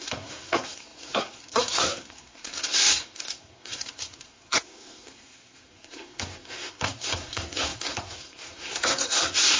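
Large kitchen knife sawing back and forth through a crusted loaf of cheese-filled Leberkäse on parchment paper, in irregular rubbing strokes, with one sharp click near the middle.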